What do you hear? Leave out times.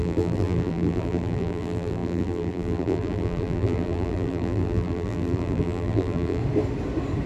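Passenger train running along the track: a steady rumble of wheels on rails, heard from the coach's open doorway.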